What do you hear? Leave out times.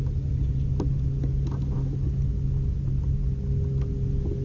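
Steady low rumble with a constant low hum, and a scattering of faint thin clicks.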